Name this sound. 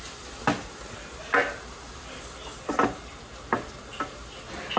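wooden spoon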